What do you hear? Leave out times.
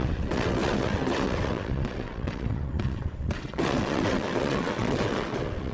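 Winda Fireworks 'Carolina Reaper' 500-gram, 20-shot fireworks cake firing.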